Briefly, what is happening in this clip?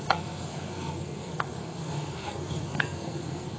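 Kitchen knife cutting a sheet of rolled dough into strips on a wooden rolling board.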